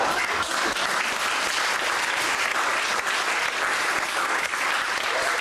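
Audience applauding steadily, a dense spread of many hands clapping.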